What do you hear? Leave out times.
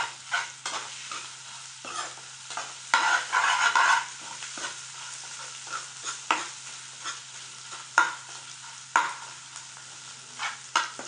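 Steel spatula scraping and stirring fish roe and onions around a metal kadai, breaking up the roe as it fries, over a steady sizzle of hot oil.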